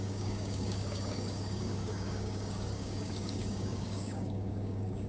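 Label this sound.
water tap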